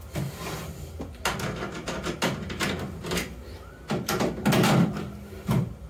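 Screwdriver loosening screws in a microwave oven's sheet-metal outer casing, with scattered clicks and knocks from the metal cover being handled; the loudest clunk comes about four and a half seconds in.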